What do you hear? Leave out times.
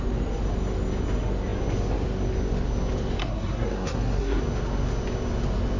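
Steady low hum of a Singapore MRT Circle Line train standing at the platform with its doors open, over the echoing noise of the station, with a few faint clicks.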